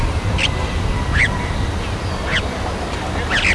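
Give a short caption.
Bank myna calling.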